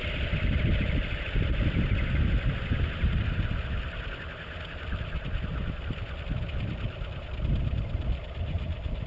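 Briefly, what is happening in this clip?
Align T-Rex 600 RC helicopter's main rotor winding down after landing: a low, fluttering rumble that slowly fades.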